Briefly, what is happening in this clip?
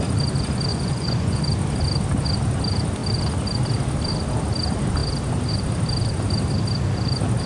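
Crickets chirping at night.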